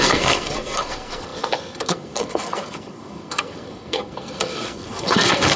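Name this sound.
recoil starter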